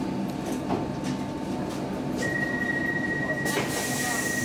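Stockholm C14 metro car coming to a stop at a platform, its running rumble steady underneath. About halfway through, a steady high-pitched beep starts and holds. Near the end a hiss of air comes in.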